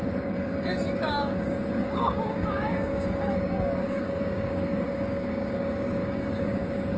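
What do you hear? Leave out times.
Inflatable bounce house's electric blower fan running steadily.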